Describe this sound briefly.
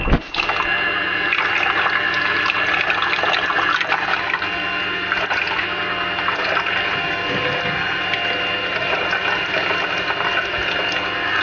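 Vertical slow juicer running: a steady motor hum and whine, with the auger crackling and crunching as it presses fruit and carrot.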